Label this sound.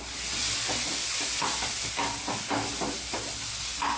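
frying food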